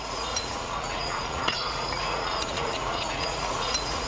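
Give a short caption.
Steam train.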